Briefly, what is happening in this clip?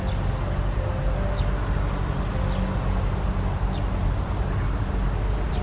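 A steady low mechanical hum, like a distant engine, with a few faint, short high-pitched bird chirps now and then.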